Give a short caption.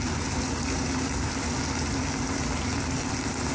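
Chicken and vegetable stew simmering in a covered frying pan: a soft, steady bubbling and crackling over a constant low hum.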